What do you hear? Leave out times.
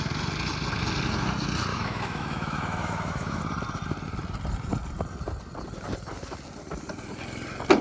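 Small go-kart engine running, its pitch rising and falling as it revs.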